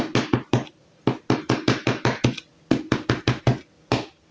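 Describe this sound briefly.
A fork pricking puff pastry in a parchment-lined tart pan: quick, sharp taps of the tines going through the dough onto the pan beneath.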